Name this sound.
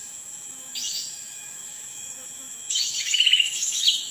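bird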